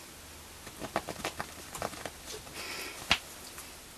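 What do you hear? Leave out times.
Domestic goose gosling pecking and nibbling at a knitted wool sock: scattered sharp clicks and taps of its bill, coming in irregular clusters.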